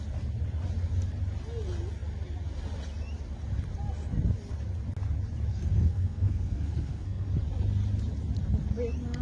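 Wind buffeting the phone's microphone as a steady low rumble, with a few faint short voices in the background.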